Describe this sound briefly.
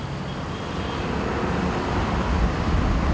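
Busy city road traffic: trucks, cars, motorcycles and auto-rickshaws passing with a steady rumble of engines and tyres that swells as each vehicle goes by, with short horn toots now and then.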